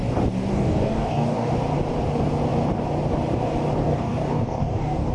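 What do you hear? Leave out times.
Jet boat engine running under way: a steady, loud drone over the rush of water and wind.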